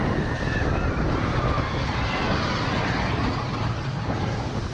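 Seven Dwarfs Mine Train roller coaster cars running along the track, a steady loud rumble heard from aboard the back car.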